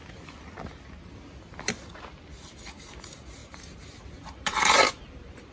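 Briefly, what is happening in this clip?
A steel brick trowel scraping and clinking on a mortar board and along a course of blue engineering bricks as mortar is scooped, spread and cut off. It comes in short separate bursts of scraping, with occasional sharp taps.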